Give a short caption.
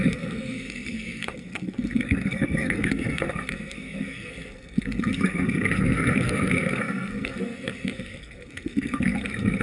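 Scuba diver breathing through a regulator underwater.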